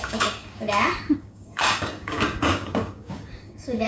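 Brief child's voice sounds, then two sharp knocks from kitchenware being handled, a bowl and spoon, about a second apart.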